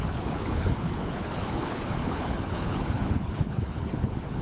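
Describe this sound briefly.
Large waterfall rushing steadily, with wind buffeting the microphone in gusts.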